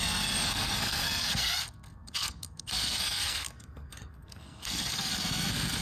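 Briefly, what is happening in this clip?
Cordless Milwaukee impact drivers driving bolts and screws into a metal junction box on a solar mounting rail.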